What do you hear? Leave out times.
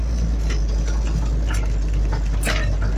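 Four-wheel-drive vehicle heard from inside the cab while driving on a dirt track: a steady low engine and road drone, with a few scattered rattles and knocks from the bouncing cab.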